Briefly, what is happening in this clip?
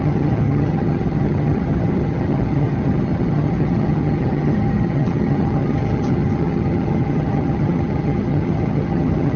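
Steady cabin roar of a Boeing 787-9 airliner on final approach: engine and airflow noise heard from inside the cabin, with a faint steady whine running through it.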